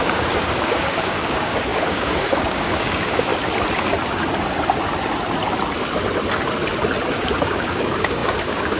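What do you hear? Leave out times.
Shallow mountain stream running over rocks, a steady rush of water.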